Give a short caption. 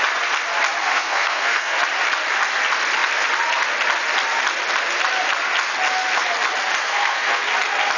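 Large audience applauding: dense, steady clapping that keeps up without a break.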